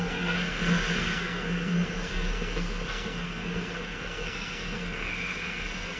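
Indoor ice rink during a hockey game: a steady low hum, with faint distant scraping and clatter of skates and sticks on the ice that swells briefly about one and two seconds in.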